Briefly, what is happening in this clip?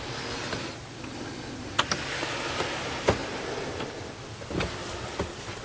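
Irregular knocks, bumps and rustling in a small boat cabin: handling noise and footsteps from someone carrying a handheld camera through the cabins.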